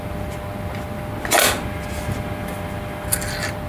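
One sharp click as the Olight Baton 4 torch is pulled free of its charging case, followed about two seconds later by a fainter click and a brief rustle.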